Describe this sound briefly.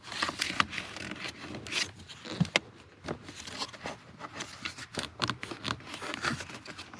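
Irregular clicks, knocks and scraping of hard plastic as hands work at and flex the plastic HVAC heater housing to free the heater damper.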